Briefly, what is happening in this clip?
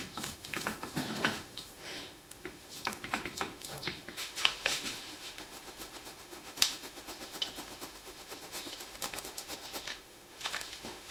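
Kitchen handling sounds: irregular clinks and scrapes of a pan, plates and utensils.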